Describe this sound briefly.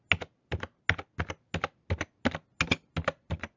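Typing on a keyboard: fast runs of sharp key clicks broken by short pauses.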